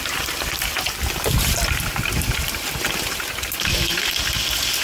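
Scattered crackles and pops of food frying in oil, with low rumbling bursts about one and a half and three and a half seconds in.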